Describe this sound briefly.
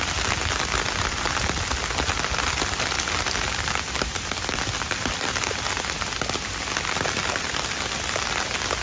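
Heavy rain falling steadily on wet pavement, with many sharp individual drop hits ticking over the hiss.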